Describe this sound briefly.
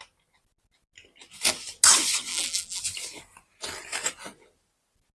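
Close-up chewing and crunching of marinated onion and raw cabbage salad. The sound comes in short, scattered crunchy bursts with quiet pauses between them.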